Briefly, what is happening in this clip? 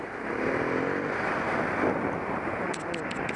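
Wind rushing over a bicycle-mounted camera's microphone while riding along a road, steady throughout.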